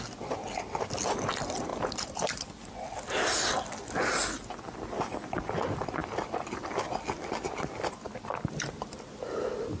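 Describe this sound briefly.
Close-miked chewing and biting of dumplings: wet smacking and soft crunches, with a few louder bites scattered through.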